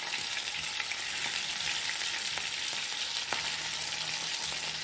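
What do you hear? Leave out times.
Pieces of Egyptian beef sausage (sogoq) sizzling and crackling in hot oil in a frying pan.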